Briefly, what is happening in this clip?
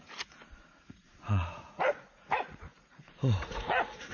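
Hunting dogs barking in short, irregular barks, about eight of them, with faint clicks from the brush early on.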